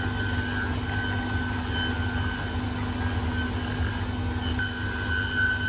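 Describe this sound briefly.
Cobbler's finishing machine running steadily, with a constant hum and a high whine, as the edge of a new leather sole is trimmed and sanded against its spinning wheel.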